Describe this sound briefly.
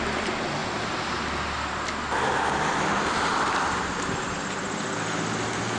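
Road traffic going by.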